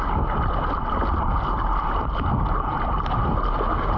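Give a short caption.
Wind buffeting the camera microphone over breaking surf.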